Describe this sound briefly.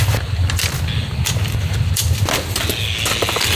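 Scattered knocks, clicks and rustles of camping gear being handled and set out, in two busy spells with a quieter stretch between them.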